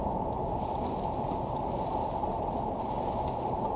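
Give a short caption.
Vehicle driving over a rough, unpaved road patch: a steady rumble of road and tyre noise with faint rattles.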